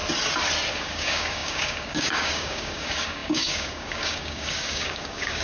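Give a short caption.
A spatula stirring blackcurrants and sugar in a stainless steel saucepan, scraping around the pan.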